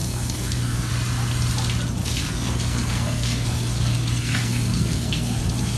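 Garden hose spraying water onto a golden retriever's wet coat and the patio pavers, a steady hiss of running water, with a steady low hum underneath.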